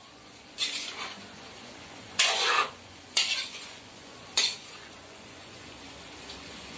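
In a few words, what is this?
wok stirring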